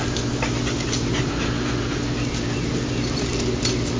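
A small dog panting faintly and scuffling as it jumps at a bungee-cord tug toy, with a few light taps, over a steady low hum.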